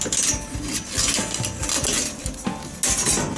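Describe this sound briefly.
Steel clock mainspring and spring-winder fittings clinking and rattling as they are handled.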